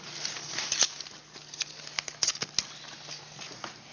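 Scattered paper rustles and light taps as magazine cutouts are handled and pressed onto a glued collage canvas, sharpest about a second in and again around two and a half seconds in, over a low steady hum.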